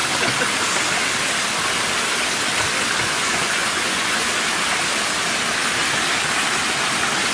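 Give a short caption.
Steady outdoor background hiss, even in level throughout, with a few faint, brief clicks.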